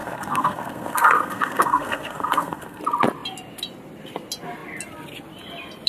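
Crab curry being scraped out of an aluminium karahi into a steel bowl with a spatula: short squeaky scrapes repeating about every half second, and two sharp metal knocks, about a second in and about three seconds in. Quieter after that, with only faint light clicks.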